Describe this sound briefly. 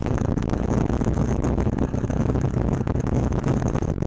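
Motorcycle engine running while riding, heard through a bike-mounted camera, with heavy wind and road noise over it and a thin steady high whine above.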